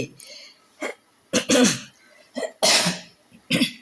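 A person coughing and clearing their throat several times in short, separate bursts, the loudest about three seconds in.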